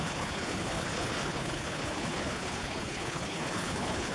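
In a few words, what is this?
stream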